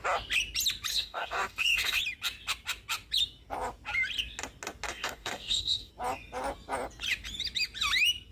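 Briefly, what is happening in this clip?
Young Javan myna (jalak kebo) singing in full voice: a fast, unbroken run of sharp clicks mixed with short chirping notes that glide up and down.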